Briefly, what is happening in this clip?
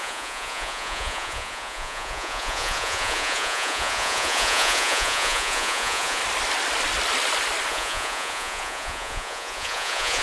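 Sea waves washing onto a beach.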